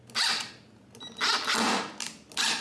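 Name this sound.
impact driver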